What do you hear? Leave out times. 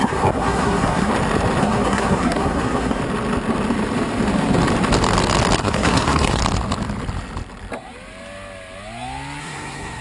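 The model plane's motor and propeller give a steady whine under heavy wind rush on the onboard camera's microphone during low, fast flight, the whine drifting slowly lower.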